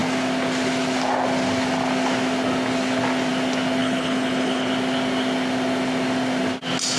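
Steady hum with a constant low tone over an even hiss, dropping out for an instant about six and a half seconds in and then resuming.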